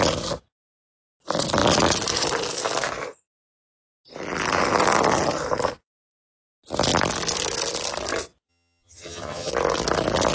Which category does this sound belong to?
Sound effects > Other